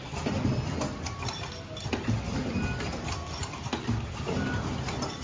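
Several vertical powder packing machines (water-soluble film sachet packers) running together: a steady mechanical clatter of clicks and knocks, with low thumps recurring in a rough rhythm.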